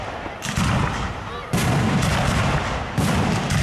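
Aerial firework shells bursting in quick succession: a series of loud bangs, with new volleys about a second apart, each trailing off in a rolling rumble and crackle.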